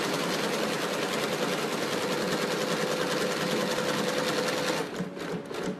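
XS0012 lockstitch sewing machine stitching a leather moccasin at speed, a rapid even clatter of needle strokes. About four and a half seconds in it stops, then runs in a few short stop-start bursts.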